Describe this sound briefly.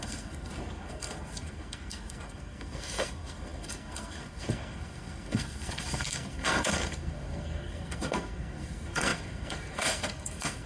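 Clicks and knocks of the HP LaserJet M135a's plastic panels and parts being handled and pried during disassembly.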